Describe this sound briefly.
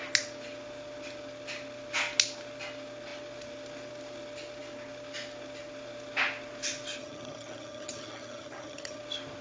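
Small metallic clicks and taps of a lock pick and tension wrench working the pins of an LSL pipe key padlock during picking, scattered and irregular, with a few sharper clicks standing out. A steady hum runs underneath.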